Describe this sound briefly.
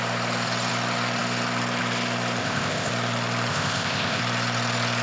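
1959 John Deere 95 combine running steadily while harvesting wheat: a constant engine hum under a dense rushing noise from the threshing works and blowing chaff, swelling louder a few times.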